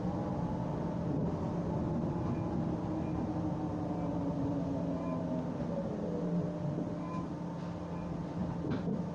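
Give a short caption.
Bus interior noise.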